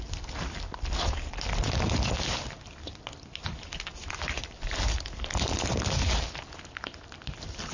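Bead slime being squeezed and stretched by hand: a crackling, clicking sound as the beads inside rattle against each other. It comes in three bouts with quieter gaps.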